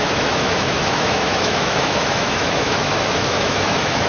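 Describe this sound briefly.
Moderate rain falling steadily, an even hiss of many drops that doesn't change in strength.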